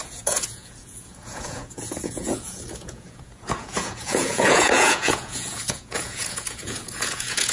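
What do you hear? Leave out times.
Paper packaging being handled and unwrapped: a paper shopping bag, a ribbon-tied cardboard gift box and its paper lining rustling and crinkling in irregular bursts, with several louder rustles.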